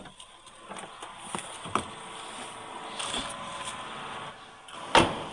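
A hatchback's driver door being opened with a few small latch clicks, then shut with one loud slam about five seconds in.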